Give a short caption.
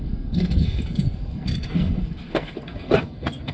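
Hands working the old timing belt off the sprockets of a 1.6 HDi diesel engine.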